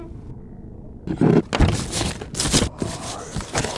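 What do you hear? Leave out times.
A faint hum.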